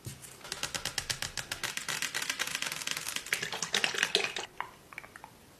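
Rapid, crisp tapping and clicking, about ten clicks a second for roughly four seconds, then a few scattered clicks.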